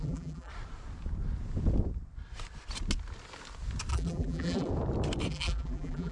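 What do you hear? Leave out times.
Ice tools and crampons striking and biting into water ice during a lead climb: a string of short, sharp strikes with scraping and ice crackling, irregularly spaced.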